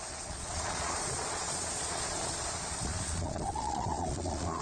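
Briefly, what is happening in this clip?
Wind buffeting the microphone while skiing downhill, mixed with skis scraping over packed snow.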